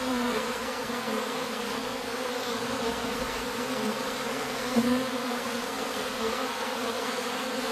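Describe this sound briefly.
Honey bee swarm buzzing: the steady hum of many bees flying around the cluster, with a few brief louder swells.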